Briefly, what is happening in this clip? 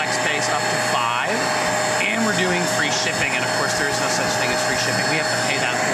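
Hoover Spotless portable carpet spot cleaner running steadily, its motor giving an even whine while the hand tool is worked over carpet. Voices talk over it.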